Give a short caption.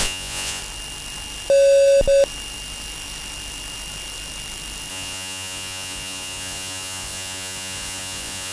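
Onboard audio of an FPV model airplane landing in grass.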